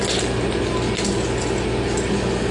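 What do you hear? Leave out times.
Cockatoo rummaging with its beak in a paper cup of plastic chain links: irregular clicks and rattles of the plastic links knocking together, over a steady low hum.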